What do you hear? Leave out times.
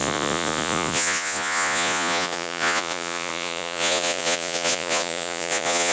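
Skateboard wheels rolling over asphalt, a steady rough rolling noise.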